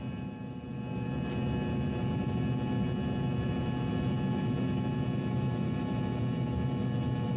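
Rolls-Royce AE 3007A1 turbofan of an Embraer EMB 145 at takeoff and climb power, heard from inside the cabin. It is a loud steady rush of engine noise with several steady whining tones over it. The noise dips briefly about half a second in, then holds.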